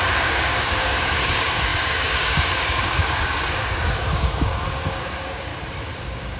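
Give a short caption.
Airbus A330-300's Rolls-Royce Trent 700 jet engines at taxi power as the airliner rolls past: a steady whine over a loud hiss.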